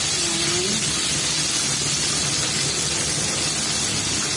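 Chicken pieces frying in bubbling oil in a wok: a steady sizzle.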